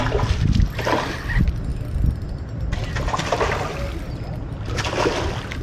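A hooked bass splashing and thrashing at the water's surface as it is played in on a spinning rod, in three bursts of splashing.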